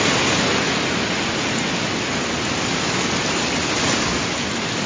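Steady, even hiss-like noise with no distinct animal calls or feeding sounds.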